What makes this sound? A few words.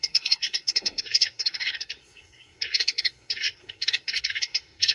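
bird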